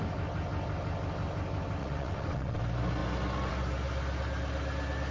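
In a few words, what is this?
truck engine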